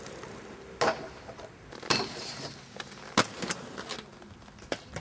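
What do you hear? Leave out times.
Inline skate wheels rolling on asphalt, with several sharp clacks of skates hitting the ground.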